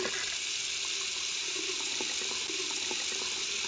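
Water running and splashing in a steady rush, with small splashes scattered through it.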